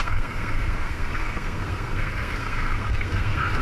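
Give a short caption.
Mountain bike descending a rough, stony dirt singletrack: wind buffeting the microphone and the bike rattling over the ground, with scattered sharp clicks.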